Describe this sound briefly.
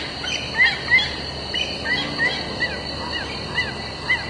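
Birds calling: a run of short chirps and arching calls over a steady high tone.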